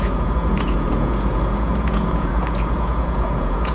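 A person biting and chewing food, with about five short crisp clicks and crunches from the mouth, over a steady low electrical hum.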